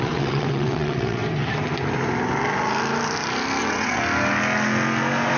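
Race car engine running at speed around an oval track, its pitch rising steadily through the second half as it accelerates.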